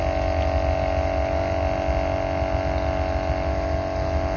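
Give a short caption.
Steady mechanical hum made of several constant tones, over a low, uneven rumble, with a few faint clicks.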